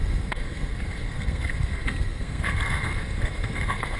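Low wind rumble on the microphone, with one sharp click about three-quarters of half a second in and faint scrapes and rattles around two and a half seconds in.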